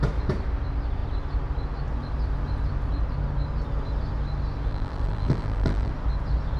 all the mornings of the ... - mar 5 2013 tue